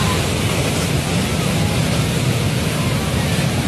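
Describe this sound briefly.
Landslide in progress: rock and debris rushing down the slope in a steady, deep roar with a rushing hiss over it.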